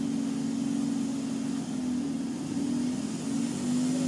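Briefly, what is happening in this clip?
Volvo-chassis Wright Eclipse Urban bus's engine cooling fan running with a loud, steady drone, heard from inside the rear of the bus over the engine and road noise.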